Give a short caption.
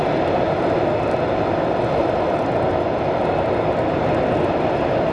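Jet engines of a Boeing 767 airliner running steadily at taxi power as it rolls slowly along a snowy taxiway: an even roar with a faint whine above it.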